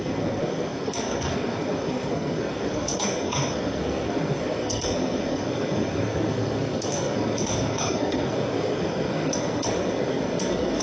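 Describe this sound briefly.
Computer mouse clicking at irregular intervals, single clicks and quick pairs of clicks, over a steady background hiss.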